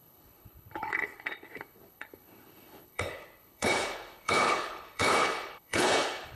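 Hammer blows on a bearing driver tool, seating a motorcycle steering stem bearing: a few light metallic clinks, then seven sharp, evenly spaced strikes, each ringing briefly.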